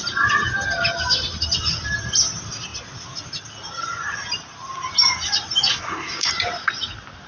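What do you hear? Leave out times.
Small birds chirping, many short scattered calls.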